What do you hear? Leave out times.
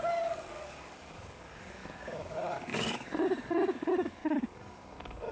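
Voices slowed down by slow-motion playback.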